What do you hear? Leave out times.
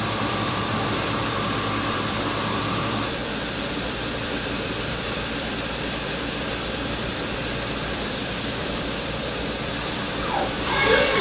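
Doosan DNM5700L vertical machining centre milling titanium with a 3/8-inch end mill under flood coolant.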